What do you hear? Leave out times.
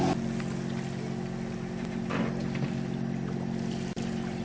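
A boat's engine running steadily, a low hum made of several steady tones.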